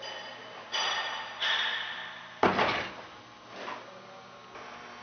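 Wooden crates of apples being slid across a truck bed and set down: two sharp scrapes about half a second in, then a loud knock just under two and a half seconds in.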